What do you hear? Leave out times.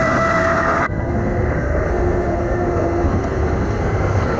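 Electric motor and gearbox of a Traxxas TRX4 RC crawler truck, a brushed 550 motor, whining steadily as the truck drives over rough ground.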